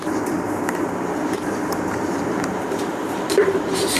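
Handling of a PVC pipe and its wires on a tabletop: a few faint clicks and one sharp knock a little before the end, over a steady background hum.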